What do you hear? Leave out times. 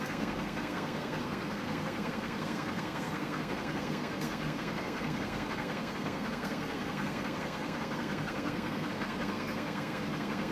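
Beauceron panting steadily.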